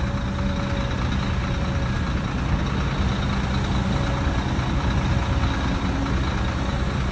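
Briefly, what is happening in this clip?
Heavy diesel earthmoving machinery running steadily under load.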